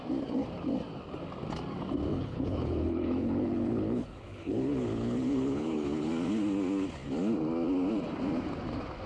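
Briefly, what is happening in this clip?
Off-road enduro motorcycle engines revving hard and unevenly.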